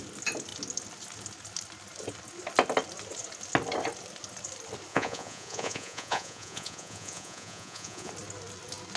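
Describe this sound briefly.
Oil sizzling in an aluminium pot as cumin seeds and ground spices fry, with scattered light clicks.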